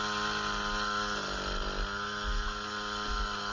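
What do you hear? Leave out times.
Gas string trimmer engine running at working throttle while edging a sidewalk.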